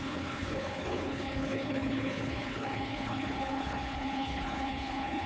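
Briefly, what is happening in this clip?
Hydraulic drive of a Schwing KSP piston pump system running loaded at full pump speed. It makes a steady machine hum.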